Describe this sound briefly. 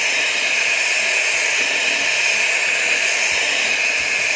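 Electric hand mixer running steadily at speed, its beaters whirring through fresh whipping cream as it is whipped.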